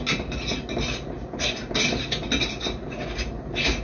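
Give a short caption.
A glass mason-jar dispenser with a pump top being handled while string is tied in a bow around its neck.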